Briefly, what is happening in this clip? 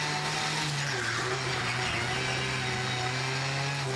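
Race car engine running hard at a fairly steady pitch, dipping briefly a few times as the driver lifts and shifts through the corners, heard from inside the car.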